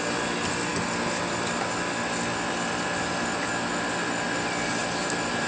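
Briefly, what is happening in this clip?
Steady machine drone with a thin, high steady whine over it, unchanging throughout, with a few faint ticks.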